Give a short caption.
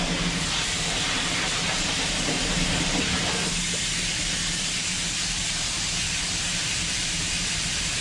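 High-pressure water lance spraying a steady, hissing jet of water onto the concrete benching and pipe inside a manhole, with the splash changing as the jet is moved over the surfaces.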